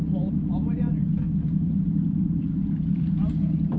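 Sportfishing boat's engine running steadily under way, a constant low drone.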